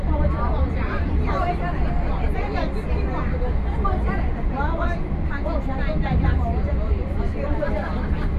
Chu-Kuang Express, from Pingtung station to Chaozhou station
Pingtung County, Taiwan